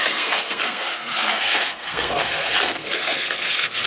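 Cloth rag rubbing and wiping the bilge floor of a boat, in repeated uneven scrubbing strokes, drying it before fresh tar is poured.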